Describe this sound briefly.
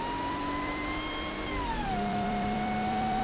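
Sprintex-supercharged Jeep Wrangler JK's 3.6-litre V6 accelerating hard.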